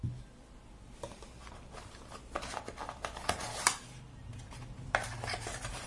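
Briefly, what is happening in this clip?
Cardboard and paper packaging handled by hand: box flaps lifted and folded open, with rustling, scraping and scattered sharp taps.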